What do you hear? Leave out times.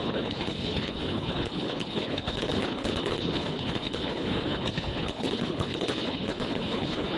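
Mascletà firecracker barrage.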